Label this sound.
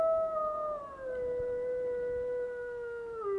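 wolf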